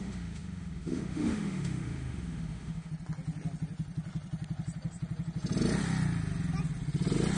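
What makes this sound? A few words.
motorcycle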